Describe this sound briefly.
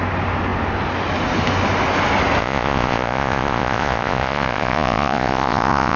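Road traffic at an intersection.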